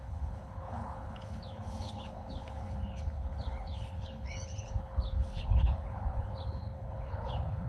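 Small birds chirping and twittering, short bright calls and quick trills every second or so, over a faint steady hum. A low thump sounds about two-thirds of the way through.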